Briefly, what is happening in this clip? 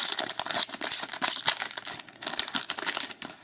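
Trading cards being handled with scattered light clicks and taps.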